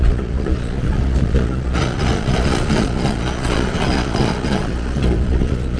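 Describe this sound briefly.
Autorack freight cars rolling slowly past.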